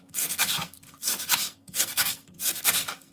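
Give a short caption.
Kitchen knife cutting leeks on a wooden cutting board.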